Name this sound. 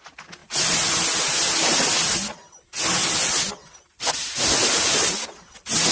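pressure washer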